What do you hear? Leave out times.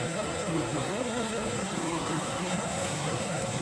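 Claas Jaguar 950 self-propelled forage harvester chopping maize under load: a steady heavy engine drone with a faint high whine over it, and a tractor running alongside.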